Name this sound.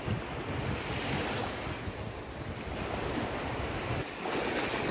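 ocean waves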